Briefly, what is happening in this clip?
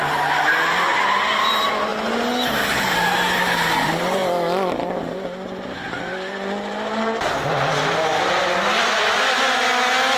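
Rally cars' turbocharged engines revving hard, one car after another, the pitch climbing and dropping repeatedly through gear changes and lifts for the corners.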